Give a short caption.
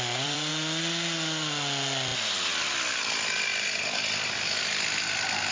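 Chainsaw cutting into a log, its engine pitch dipping again and again as the chain bites into the wood.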